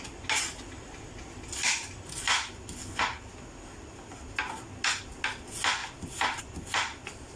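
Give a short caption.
A kitchen knife slicing carrot into matchstick strips on a wooden cutting board.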